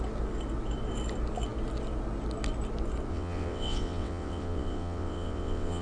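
Soy wax pellets poured and shaken from a glass jar into a glass bowl: soft crunchy rustling with scattered light clicks as the beads fall and the glass is handled.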